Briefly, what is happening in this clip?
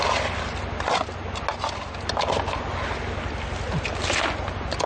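Wet stony gravel being scraped and scooped by hand with a small tool.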